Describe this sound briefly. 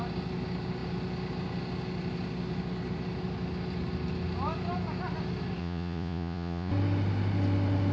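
A work vehicle's engine running steadily.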